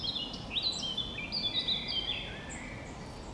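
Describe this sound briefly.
Woodland ambience over a steady background hush, cut together from several takes.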